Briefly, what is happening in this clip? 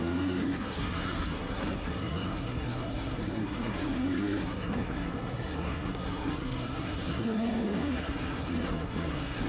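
Two-stroke KTM dirt bike engine revving and falling back over and over as the throttle is worked on the trail, with several quick rises in pitch.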